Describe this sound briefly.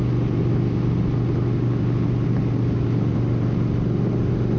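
Cruiser motorcycle engine running at a steady highway cruising speed, a constant low drone mixed with wind and road noise.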